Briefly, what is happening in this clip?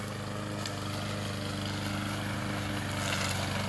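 Walk-behind petrol lawn mower's small engine running steadily while cutting long grass.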